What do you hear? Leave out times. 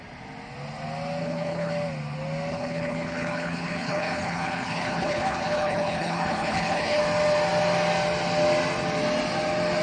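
Off-road 4x4's engine revving hard under load as it climbs a steep, wet hill.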